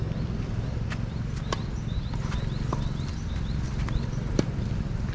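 Steady low wind rumble on the microphone, with short rising chirps repeating about twice a second, typical of a small bird calling. A few sharp taps fall a second or more apart.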